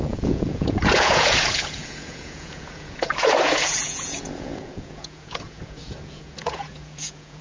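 A paddle dipping and pulling through shallow water beside a small boat: two splashing strokes about two seconds apart, then quieter with a few faint knocks.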